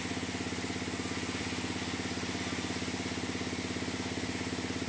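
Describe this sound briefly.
Band sawmill running steadily, its drive and band blade giving a constant drone with a hiss of sawing over it as logs are cut.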